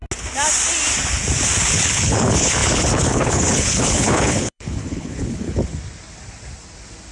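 Wind rushing over a phone microphone and a snowboard sliding and scraping over snow during a first-person run downhill. It builds to its loudest about two and a half seconds in and cuts off suddenly about four and a half seconds in.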